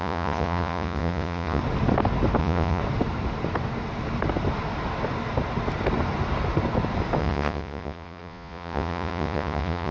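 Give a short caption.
Continuous road and traffic noise from a moving vehicle, with wind on the microphone and frequent small rattles and knocks.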